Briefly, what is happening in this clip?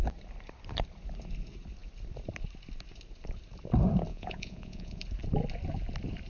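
Water rushing and gurgling around an underwater camera housing during the fight with a speared wahoo, with many sharp knocks and clicks and a low rumble.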